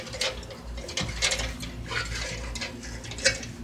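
Footsteps crunching on dry grass and dirt at a walking pace, a sharp crackle every half second or so, over a low steady hum.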